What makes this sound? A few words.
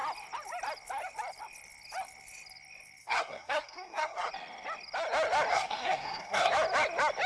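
dog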